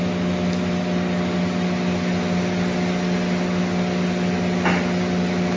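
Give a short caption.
Cafelffe EM653-3C espresso machine's pump humming steadily as it pushes water through the coffee puck, pulling a double shot.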